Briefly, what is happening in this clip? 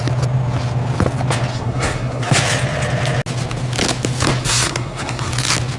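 Delivery truck engine running steadily, with several sharp knocks and clatters over it.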